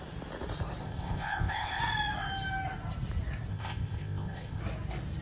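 A rooster crowing once, a single call of about a second and a half that falls slightly in pitch at its end, over a steady low rumble.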